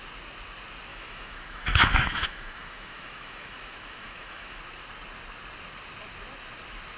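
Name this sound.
shotgun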